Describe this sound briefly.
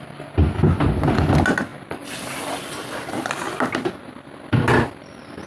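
Handling of a plastic bottle of pickle on a kitchen counter: a few knocks and light clatters as it is turned and set down.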